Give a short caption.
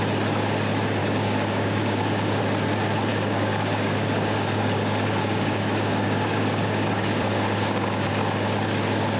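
International Harvester 856 tractor pulling a PTO-driven New Holland 36 forage chopper through alfalfa, the engine and chopper running steadily under load while cutting and blowing crop into the wagon. A constant low hum with an even rushing noise over it.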